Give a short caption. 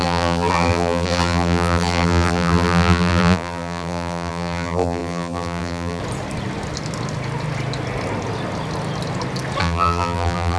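Chickens clucking in the background of an outdoor ambience.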